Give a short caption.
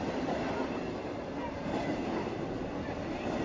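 CSX intermodal freight train's double-stacked container cars rolling past close by at a level crossing: a steady rumble and clatter of steel wheels on the rails.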